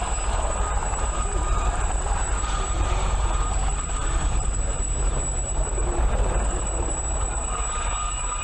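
Steady wind rumble on the microphone, with a distant helicopter running and a thin, steady high whine over it.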